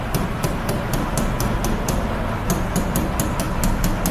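Marker tip tapping and scratching on a writing board while short strokes are drawn: a string of faint, irregular ticks, several a second, over a low steady hum.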